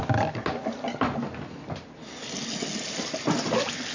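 Kitchen faucet turned on about two seconds in, water running steadily into a sink. Before it, light knocks and clatter of dishes and utensils.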